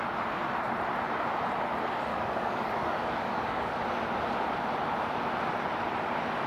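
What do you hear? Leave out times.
Jet engines of aircraft taxiing at an airport.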